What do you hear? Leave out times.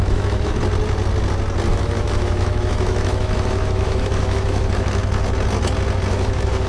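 ATV engine and drivetrain running as the quad coasts downhill freewheeling, with a steady whine over the engine. Its engine braking has failed.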